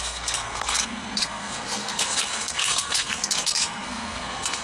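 Light metallic clicks and clinks from hands working the fittings and firebox opening of a miniature live-steam locomotive, with a quick cluster of them about halfway through.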